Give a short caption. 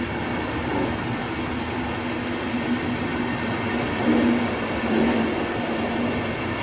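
Passenger coaches of a train rolling past along a station platform: a steady running noise with a low hum and small swells in level.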